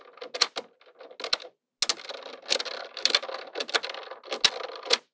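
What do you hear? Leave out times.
Small magnetic metal balls clicking and snapping together as strands are laid and pressed into a flat sheet. Single sharp clicks alternate with longer stretches of fast clattering as whole rows shift and rattle against each other.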